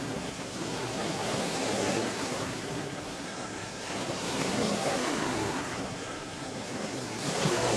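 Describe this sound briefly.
Small waves breaking and washing up a sandy shore.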